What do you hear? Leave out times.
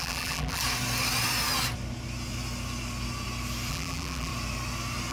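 LEGO Technic car's Power Functions electric motors and plastic gearbox whirring.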